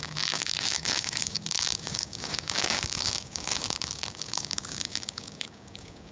Sound effects > Objects / House appliances
Crunching leaf 01
Stereo recording of small leaf being squished by hand
leaf, plant, crunch, flower